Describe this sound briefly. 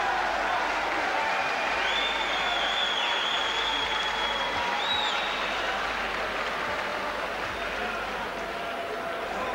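Boxing arena crowd cheering and applauding.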